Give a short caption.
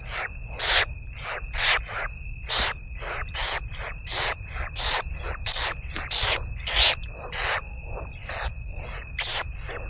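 Crickets and other insects calling.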